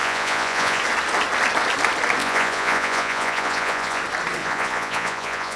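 Audience applauding: many hands clapping in a dense, steady patter that slowly tapers off toward the end.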